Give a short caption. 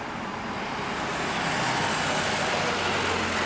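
Jet airliner engines running loudly, a steady rush with a low hum.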